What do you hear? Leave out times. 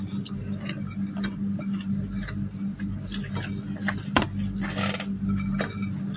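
Close-up eating sounds of a person finishing rice by hand: irregular small clicks and smacks from the mouth and from fingers picking grains off a ceramic plate. A steady low hum runs underneath.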